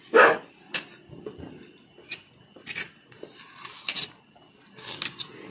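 Eating sounds: small clicks and light scrapes of a metal spoon as a spoonful of maja blanca is taken and eaten, with one louder mouth sound about half a second in.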